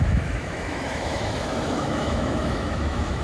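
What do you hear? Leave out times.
Road traffic on a snow-covered dual carriageway.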